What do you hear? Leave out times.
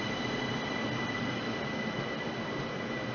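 An ÖBB class 4024 (Bombardier Talent) electric multiple unit pulls away and runs past close by, with wheel-on-rail rumble and a steady high whine.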